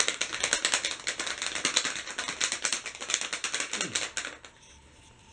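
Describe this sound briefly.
Plastic surprise egg shaken hard.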